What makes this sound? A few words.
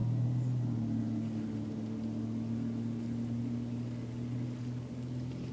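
engine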